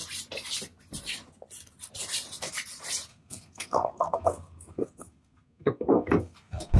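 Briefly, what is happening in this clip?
Soft, intermittent rubbing and rustling of hands working lotion into skin.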